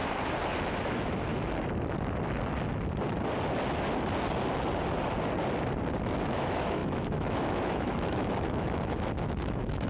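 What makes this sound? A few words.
wind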